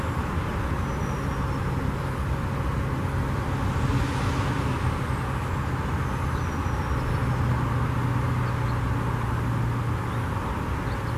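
Road traffic passing close by: cars, then a semi-truck with a long trailer rolling past, a steady low drone of engines and tyres that grows stronger in the second half.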